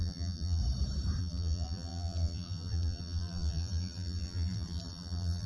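Open-air background: a steady low rumble with a faint bird call about two seconds in.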